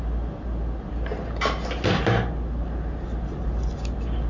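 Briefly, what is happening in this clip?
Scissors cutting a narrow ribbon.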